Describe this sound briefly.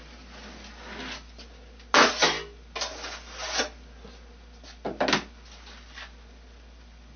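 Steel 8-inch drywall knife scraping wet joint compound along metal corner bead and across the mud hawk. It comes as a string of short, irregular scrapes.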